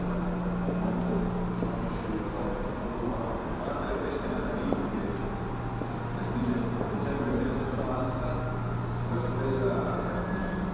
museum for contemporary art, ljubljana - inside
ground flour walk